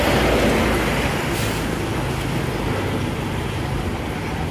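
A road vehicle's engine running, with traffic noise; a low steady hum swells in the first second, then holds steady.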